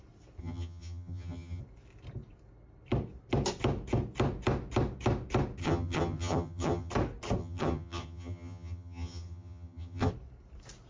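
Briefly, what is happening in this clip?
Kitchen knife slicing a peeled onion on a cutting board, each cut ending in a knock on the board. It starts with a few single cuts.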